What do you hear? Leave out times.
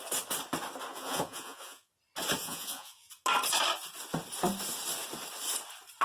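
Styrofoam packing pieces and a cardboard box being handled, giving an irregular rustling and scraping with a few sharp knocks. The sound stops briefly several times.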